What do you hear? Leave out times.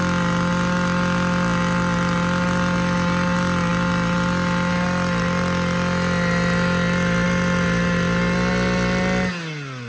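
Shindaiwa S231 brush cutter's 23cc two-stroke engine held at high revs with a steady high-pitched note.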